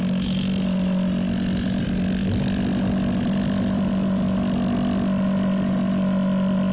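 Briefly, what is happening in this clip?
Honda Dio scooter's single-cylinder four-stroke engine running with its silencer removed: a loud, steady open-exhaust drone held at an even pitch while the scooter is ridden at a constant speed.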